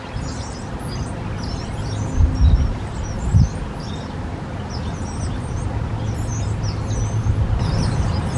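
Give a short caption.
Small songbirds chirping and twittering, many short high calls overlapping, over a steady low rumble.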